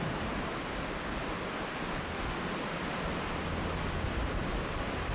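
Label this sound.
ocean waves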